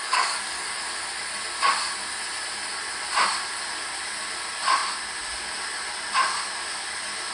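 Steam-locomotive sound from a sound-fitted Dapol model of the 0-4-0 saddle tank 'Invincible': slow, even exhaust chuffs, one about every second and a half, over a steady hiss of steam.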